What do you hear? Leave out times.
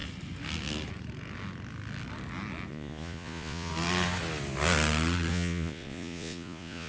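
Motocross dirt bikes racing on a track, their engines revving up and down in repeated rising and falling runs as the riders shift.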